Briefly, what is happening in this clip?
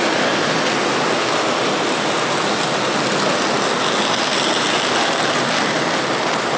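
Märklin H0 model trains running on the layout: a steady rolling rattle of small metal wheels on track with motor whir.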